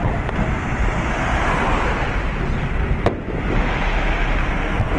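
Fireworks display: a steady rumble and crackle of shells bursting, with a sharp bang about three seconds in and a smaller one near the end.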